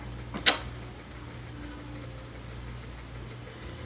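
A short sharp click less than a second in, then a quiet, steady low hum of room tone.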